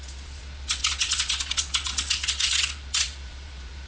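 Computer keyboard typing: a quick run of keystrokes lasting about two seconds, starting about a second in, then one more click shortly after.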